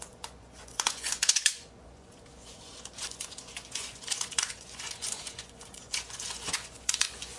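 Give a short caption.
Clear packing tape being picked at and peeled on a cardboard vinyl-record mailer, with a run of irregular crackles and scrapes as the mailer is handled and moved against the desk.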